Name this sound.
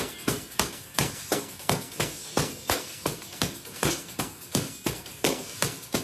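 sticks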